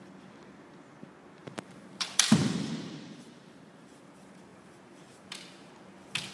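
Bamboo shinai clacking together in kendo sparring: a few light taps, then a loud clash of strikes about two and a half seconds in that echoes through the hall, and two more sharp hits near the end.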